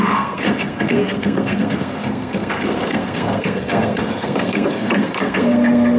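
Ratchet wrench clicking in quick irregular runs as it turns bolts on a go-kart's rear axle assembly. A steady motor hum starts near the end.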